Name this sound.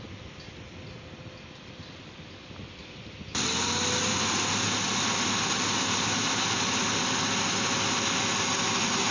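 dump truck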